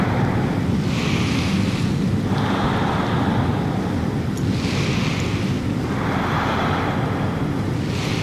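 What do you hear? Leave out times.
Slow, rhythmic human breathing close to the microphone.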